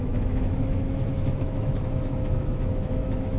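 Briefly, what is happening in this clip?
John Deere T670i tracked combine harvester running while threshing grain corn.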